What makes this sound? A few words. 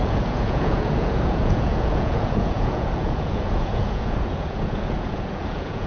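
vehicle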